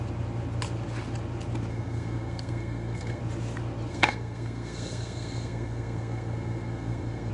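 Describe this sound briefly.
Handling noises from unboxing items, a printed card and a coiled USB cable being moved.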